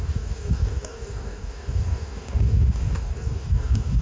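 Honeybees buzzing with a steady hum around a brood frame that is being lifted out of the hive while a colony is divided. A low rumble on the microphone runs underneath.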